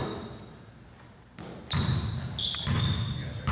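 Basketball bouncing on a gym floor, with sharp thuds that ring in the large hall, and sneakers giving several short high squeaks on the floor. It is quieter for about the first second and a half, then the bounces and squeaks pick up.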